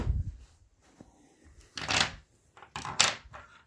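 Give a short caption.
White plastic pipe hanger brackets for central vacuum tubing set down one at a time on a hard stone countertop.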